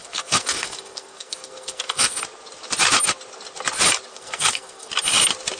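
Metallic clinks and rattles of a steel electrical panel cover being fitted and screwed on with a cordless drill-driver. A few short, very high whines sound among the clinks.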